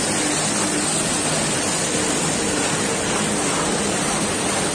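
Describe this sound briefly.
Floodwater rushing and splashing as a small car, a Maruti Suzuki Alto, wades through it, its tyres churning up a wake; a steady water noise.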